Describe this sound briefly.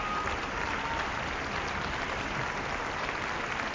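Large concert-hall audience giving a standing ovation: dense, steady applause of many hands clapping.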